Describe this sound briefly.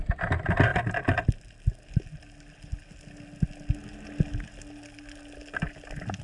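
Underwater sound on a diver's camera.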